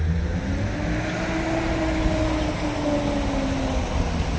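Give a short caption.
A car passing by.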